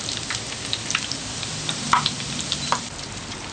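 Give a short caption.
Battered food deep-frying in a large wok of hot oil: a steady sizzle with many sharp crackles and pops.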